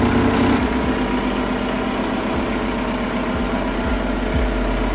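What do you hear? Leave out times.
Toyota 3.4-litre V6 in a lifted pickup, running at a steady idle just after being started while the truck creeps out of the garage.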